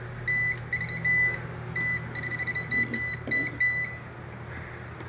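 Non-contact voltage tester beeping in short, high-pitched chirps, sometimes a single beep and sometimes a rapid run of them, as it picks up voltage from the knob-and-tube wiring in the wall. The beeping stops a little past halfway.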